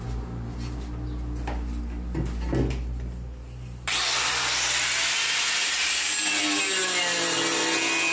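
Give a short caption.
Handheld angle grinder with a cutting disc cutting a wall tile.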